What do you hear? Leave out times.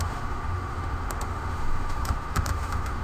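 Computer keyboard typing in short, irregular bursts of keystrokes, over a steady faint background hum.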